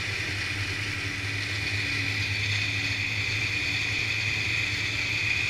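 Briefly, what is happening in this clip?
Snowmobile running steadily while riding along a packed snow trail.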